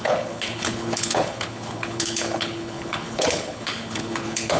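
Torque wrench ratcheting as a water pump bolt is tightened on a Chevy 3800 V6: a string of sharp, irregular metal clicks.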